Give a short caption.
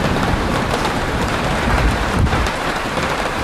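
Steady rain falling on a wet city street, an even hiss.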